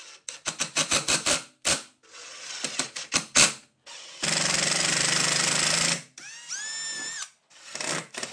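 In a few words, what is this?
cordless drill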